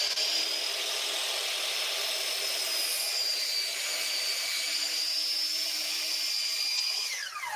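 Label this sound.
mitre saw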